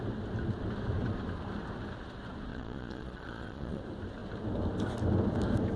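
Heavy rain pouring, with a low rumble of thunder underneath that swells louder about three-quarters of the way through. A few sharp taps of raindrops come through near the swell.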